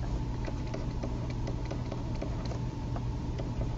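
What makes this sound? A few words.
stylus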